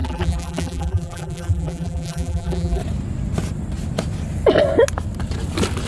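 Handling noises: a plastic bait jar and its screw lid clicking and knocking, and a woven plastic shopping bag rustling as the jar is put into it. A brief, loud squeak about two-thirds of the way through.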